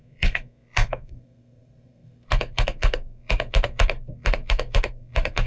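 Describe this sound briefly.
Kzzi K75 Lite mechanical keyboard with Rain linear switches and MDA double-shot PBT keycaps being typed on fast and continuously.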